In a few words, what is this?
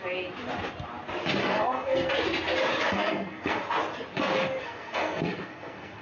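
knife chopping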